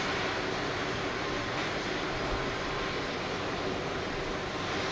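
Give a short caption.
An Airbus A330-300 airliner's Rolls-Royce Trent 700 turbofan engines running at low taxi thrust as the aircraft taxis. The engine noise is steady and even throughout.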